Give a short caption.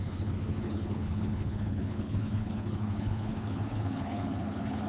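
John Deere 7530 tractor's diesel engine running steadily under load while pulling a mounted reversible plough through stubble, holding an even pitch.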